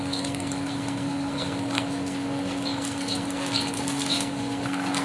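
A steady low hum with faint, short high chirps scattered through it, and a few light clicks and a brief rustle near the end as a wet plastic fish bag is handled over a basin of water.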